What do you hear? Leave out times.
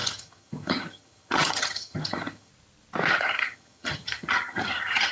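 Nike sneakers stamping on and crushing a flattened red cardboard box: a run of about eight irregular crunches and thuds.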